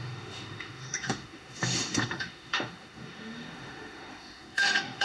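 Small metal parts and tools clinking and knocking as nuts are fitted onto bolts. A few light clinks come early, and two sharp ringing metal clinks near the end are the loudest.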